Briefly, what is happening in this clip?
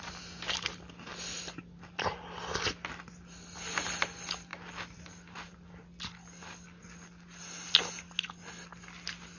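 Someone chewing a mouthful of oat-ring cereal in milk close to the microphone, with irregular crunches and breaths, over a steady low hum.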